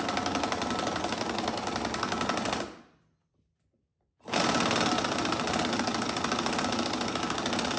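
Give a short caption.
Cordless impact wrench hammering steadily as it drives the forcing screw of a BeadBuster bead breaker down onto an ATV tire's bead to break it loose from the rim.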